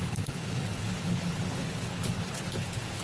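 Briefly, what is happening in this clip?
Rain pattering on a car windshield over steady road rumble inside the cabin while driving on a wet highway.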